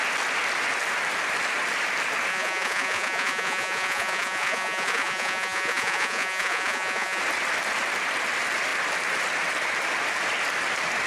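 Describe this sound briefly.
Large audience applauding steadily after an orchestral performance, with dense, even clapping that neither builds nor fades.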